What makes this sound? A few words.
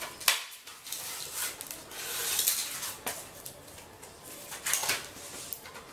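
utility knife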